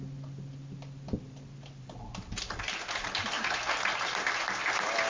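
The last held electric bass note dies away, then an audience starts applauding about two and a half seconds in, the clapping growing.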